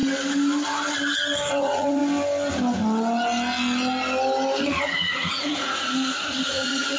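BMW E30 with a swapped Toyota 1UZ V8, revving high while drifting, its tyres squealing and skidding. The engine note dips briefly about three seconds in, then climbs back and holds.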